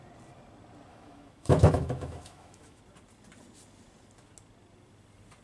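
Handling noise on a spray-painting workbench: a short, rattly clatter about one and a half seconds in, then a few faint clicks.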